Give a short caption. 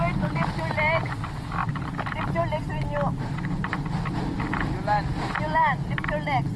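Low, steady rumble of wind buffeting the camera microphone.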